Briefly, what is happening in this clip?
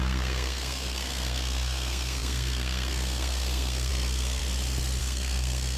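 Pressure washer running steadily: an even engine drone under the hiss of the high-pressure water jet spraying onto brick pavers.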